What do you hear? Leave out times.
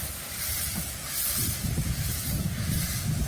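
Vale of Rheidol narrow-gauge steam locomotive pulling away. A loud hiss of steam comes first.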